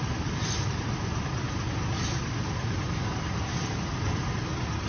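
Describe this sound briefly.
Diesel engines of a Hino 500 dump truck and a Sumitomo HA60W asphalt paver running while the truck tips asphalt into the paver.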